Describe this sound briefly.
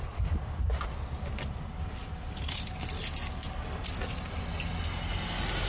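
Keys jangling and clattering amid handling noise.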